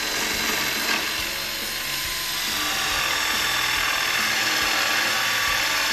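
Power drill-driver sinking a screw into the wooden picnic table, a continuous rapid mechanical clatter.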